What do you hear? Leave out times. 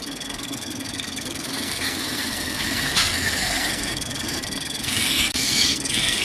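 Wood lathe running while a turning tool cuts into the spinning wood in repeated strokes. Each cut has a high whine and starts and stops with short pauses between strokes.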